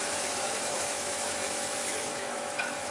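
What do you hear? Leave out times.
Dosa with its minced mutton topping sizzling in an oiled frying pan over a gas burner: a steady hiss under a faint steady hum.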